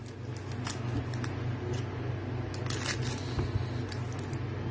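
Shiny plastic wrapper of a Panini Revolution trading card pack crinkling and tearing as it is opened by hand, with scattered crackles, over a steady low hum.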